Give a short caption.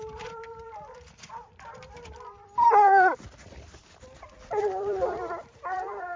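Lion hounds bawling on a fresh mountain lion track.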